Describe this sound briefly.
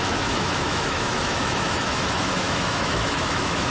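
Processing machinery running steadily: hopper-fed drum and shaking sieve trays sorting granular leaf material, an even, dense mechanical noise with a low hum underneath.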